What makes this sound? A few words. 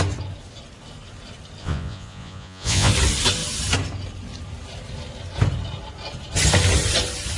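hiss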